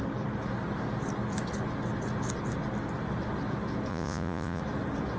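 Guinea pigs chewing carrot sticks: faint crisp crunches now and then, loudest near the end, over a steady low background hum.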